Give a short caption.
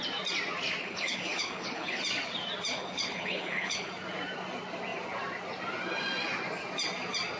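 Red-wattled lapwing alarm calls.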